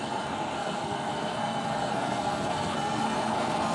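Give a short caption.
WAP-7 electric locomotive pulling a passenger train out of the station, passing close by: a steady hum from the locomotive mixed with wheel and rail noise, growing gradually louder.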